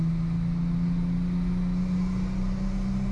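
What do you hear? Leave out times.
Nissan Skyline R34 GT-T's turbocharged straight-six pulling under throttle, heard from inside the car, its note climbing slowly and steadily as the revs rise.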